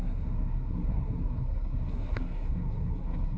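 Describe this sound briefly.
Toyota GR Supra engine idling steadily in park, heard from inside the cabin.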